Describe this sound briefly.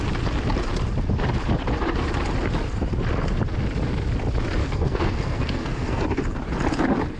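Wind buffeting a chest-mounted camera's microphone as a downhill mountain bike descends at speed, with steady tyre noise on dirt and frequent knocks and rattles from the bike over rough ground.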